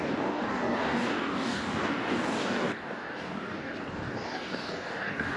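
Steady outdoor rushing noise with a low rumble, a little quieter from about two and a half seconds in.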